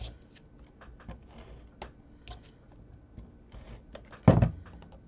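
Cardstock and paper pieces being handled on a craft desk: light rustling and small clicks, with one louder thump about four and a half seconds in.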